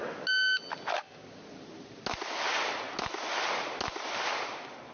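A shot timer beeps once, a click follows, and then a handgun fires three shots about a second apart, each followed by an echo. The last shot comes about three and a half seconds after the beep.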